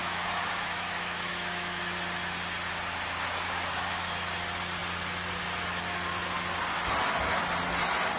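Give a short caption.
Heavy road-paving machinery running, a steady diesel engine drone with hiss.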